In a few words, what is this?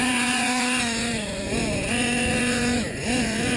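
RC car engine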